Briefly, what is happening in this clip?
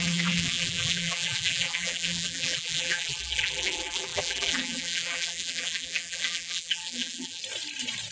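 Chicken pieces deep-frying in hot oil in a wok: a steady sizzle with frequent small crackles and pops.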